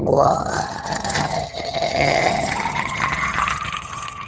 Sound effects > Animals
zombie growl 1
vocal zombie growl
goblin, groan, growl, monster, throat, zombie